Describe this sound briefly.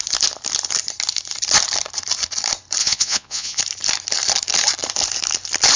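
Foil wrapper of a trading card pack crinkling and tearing as it is opened by hand.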